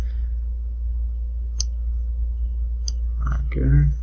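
Computer mouse clicking a few times, sharp single clicks about a second apart, over a steady low hum.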